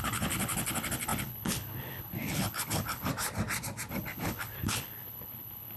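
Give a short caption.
A coin edge scratching the latex coating off an instant lottery scratch ticket in rapid back-and-forth strokes, in two long runs.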